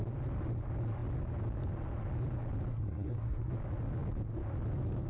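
Strong wind buffeting the nest camera's microphone: a loud, steady low rumble with a hiss above it.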